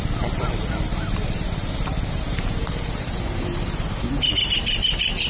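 Steady, high-pitched drone of crickets or other insects at a waterside at dusk, with a few faint bird calls. Near the end a short burst of rapid ticks comes in.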